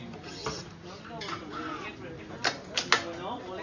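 Sharp clicks and snaps from a badminton racket being strung on a stringing machine as the clamps and taut string are worked, four in the second half, with voices talking in the background.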